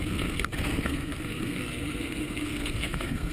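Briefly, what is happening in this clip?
Mountain bike rolling fast over a sandy dirt singletrack.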